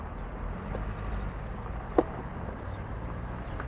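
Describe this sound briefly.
Street ambience: a steady low rumble of traffic, with wind on the microphone.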